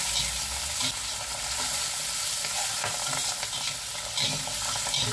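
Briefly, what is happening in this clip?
Mushrooms and fried fish pieces sizzling in hot oil in a metal wok, stirred with a metal spatula that scrapes and ticks against the pan over and over.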